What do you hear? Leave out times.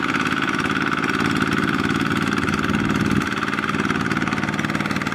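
Kubota ZT155 power tiller's single-cylinder diesel engine running under load as it pulls a loaded rice trailer through sticky mud.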